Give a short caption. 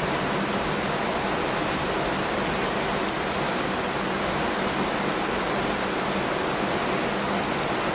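Heavy rain falling steadily.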